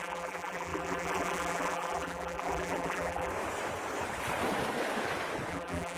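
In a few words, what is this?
waves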